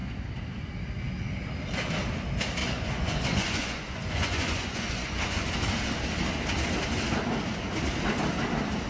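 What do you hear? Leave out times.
New York City Subway R160 trains running.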